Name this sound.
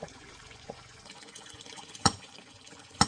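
knocking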